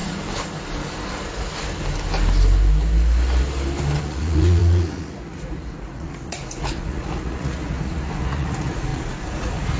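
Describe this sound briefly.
Cardboard and plastic doll packaging being handled as a doll is freed from its box insert: repeated short clicks, scrapes and rustles.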